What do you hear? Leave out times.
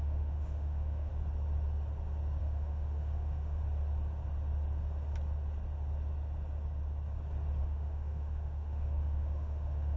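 Steady low rumble of an idling truck engine, unchanging throughout, with a few faint clicks over it.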